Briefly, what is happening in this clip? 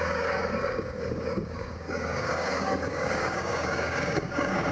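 Diesel engine of a New Holland (Fiat) 70-66S tractor running steadily as the tractor drives.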